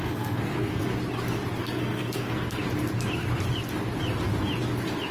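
A bird chirping: short, falling chirps at about two a second, starting about halfway through, over a steady hiss of rain with a few scattered drips.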